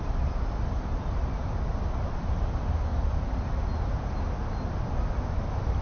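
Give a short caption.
Outdoor ambience: a low, uneven rumble with a few faint, high bird chirps.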